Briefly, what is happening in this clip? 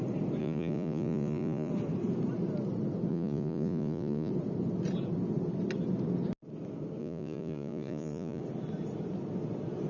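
Steady airliner cabin noise in flight: a constant dull rush of engines and airflow.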